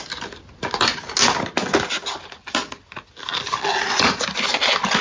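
Packaging being opened: plastic wrap crinkling and tearing, with a run of sharp clicks and snaps, then a denser crackling rustle near the end.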